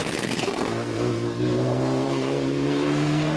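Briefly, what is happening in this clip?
Mitsubishi Lancer Evo X rally car's turbocharged four-cylinder engine at full throttle on a special stage. The engine note climbs, breaks off at each gear change, and climbs again. The sound changes abruptly a couple of times.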